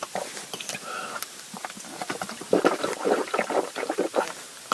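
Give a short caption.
Water swished around in a mouth from a plastic bottle, rinsing the mouth out, in two bouts of wet sloshing and clicking.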